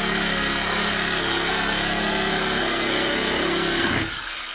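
Corded reciprocating saw running steadily while cutting into the wooden support frame under a brick chimney. About four seconds in the trigger is released and the motor winds down and stops.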